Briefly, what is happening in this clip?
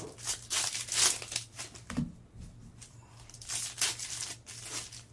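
Foil trading-card packs from a 2022 Panini Contenders Football box being torn open and their wrappers crinkled, in many short irregular rips. A low steady hum sits underneath.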